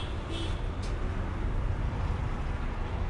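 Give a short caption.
Steady low rumble of outdoor background noise.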